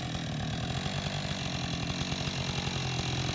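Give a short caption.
Husqvarna 576 XP two-stroke chainsaw coming off full throttle.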